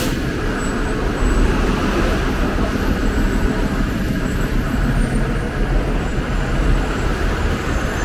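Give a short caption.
Orion VII diesel city bus running with a steady low engine drone.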